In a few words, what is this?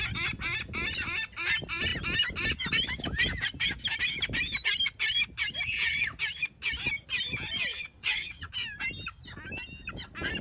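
gull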